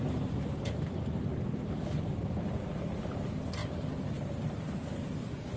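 Wind buffeting a phone's microphone on the deck of a sailboat under sail, a steady fluttering rumble, with water washing along the hull beneath it. A few faint clicks sound through it.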